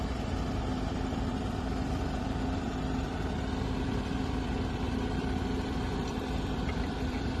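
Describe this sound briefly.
Engine of a compact 10x15 horizontal directional drilling rig running steadily with a constant hum while the rig drills.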